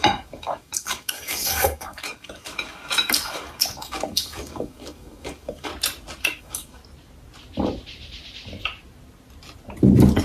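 Close-miked eating sounds of noodle soup: slurping noodles and broth, wet chewing and lip smacks, with small clicks of chopsticks and glassware. A louder, deeper thump comes just after nine and a half seconds in.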